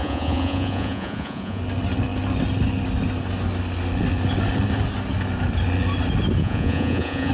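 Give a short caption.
Caterpillar D6R XL bulldozer's diesel engine working under load, its pitch rising and falling as the load comes and goes, with intermittent high squeaks over the top.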